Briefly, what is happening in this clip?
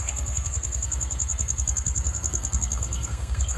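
An insect trilling.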